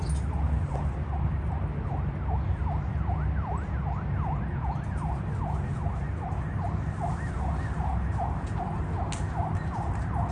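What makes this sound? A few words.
siren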